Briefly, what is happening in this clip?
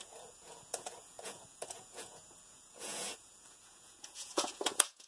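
Small plastic and metal parts of an RC buggy's rear suspension being handled and fitted.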